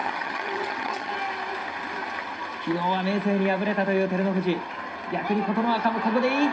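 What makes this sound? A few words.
speech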